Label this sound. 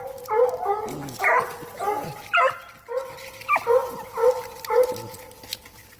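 dog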